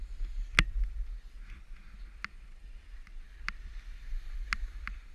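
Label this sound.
clicks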